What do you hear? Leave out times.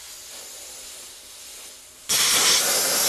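Cutting torch running with a steady hiss as it cuts through steel pipe.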